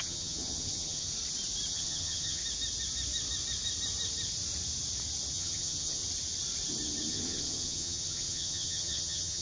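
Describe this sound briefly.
Steady, high-pitched insect buzzing, with a bird giving several runs of rapid, repeated call notes through it.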